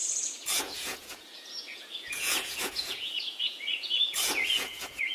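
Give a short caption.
Birds chirping and singing in repeated quick phrases, with short scraping sounds now and then from a small tool digging into sand.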